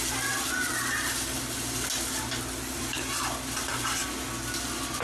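Spice shaker being handled while seasoning chicken: a few faint, separate clicks and taps over a steady low hum.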